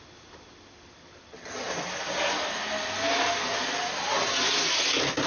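Small 0-4-0 model steam locomotive running flat out round the layout: its electric motor whirring and its wheels rattling on the track, starting about one and a half seconds in and growing louder. The noise cuts off suddenly near the end as the loco flies off the track at speed.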